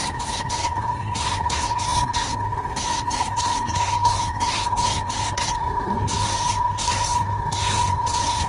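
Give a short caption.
Airbrush spraying a thin first coat of white two-part epoxy primer onto plastic fishing lures.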